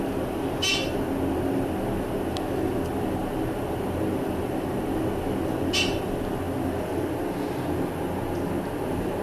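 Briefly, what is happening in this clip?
Dover hydraulic elevator car travelling down, heard from inside the cab: a steady hum and rumble.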